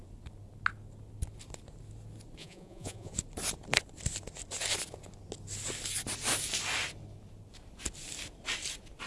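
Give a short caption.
Handling noise from a phone camera being picked up and moved: faint rustles and scattered light clicks and knocks.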